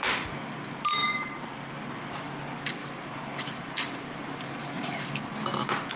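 Two cocktail glasses, a stemmed wine glass and a glass tumbler, clinking together in a toast, with one sharp chime that rings briefly about a second in. Small taps follow as they drink, and a few knocks near five and a half seconds in as the glasses are set back down on the countertop.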